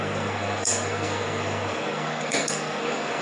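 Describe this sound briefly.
Long metal spoon stirring a stainless steel saucepan of thickening custard milk, with irregular sharp clinks of the spoon against the pan.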